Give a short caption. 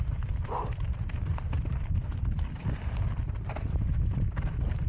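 Mountain bike rattling and clattering over rough trail ground at speed, with a steady low rumble of wind and ground noise on the camera microphone.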